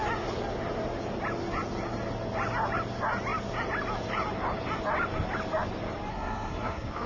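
Many sled dogs yipping, yelping and whining excitedly, in short calls throughout, with one long drawn-out whine in the middle. A vehicle engine runs steadily underneath.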